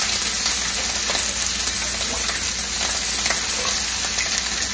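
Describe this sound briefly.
A steak frying in an overheated frying pan with cooking oil smoking past its smoke point: a steady, unbroken sizzle.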